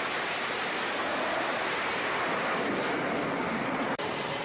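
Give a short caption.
F/A-18 fighter jets' engines running on a carrier flight deck.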